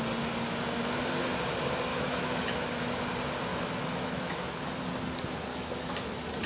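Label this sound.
forwarder engine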